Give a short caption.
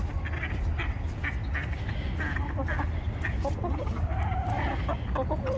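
Several backyard chickens clucking in short, scattered calls, with light clicks among them.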